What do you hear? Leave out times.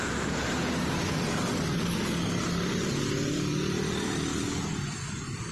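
Road traffic passing close by, with motorcycle engines droning alongside and wind and road noise on the microphone.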